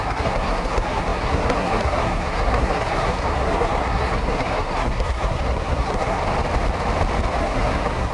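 Steady road and wind rush of a moving van, heard from inside the cabin.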